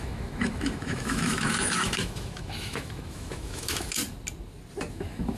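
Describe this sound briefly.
Scattered light clicks and knocks, irregularly spaced.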